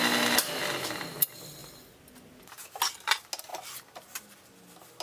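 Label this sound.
metal lathe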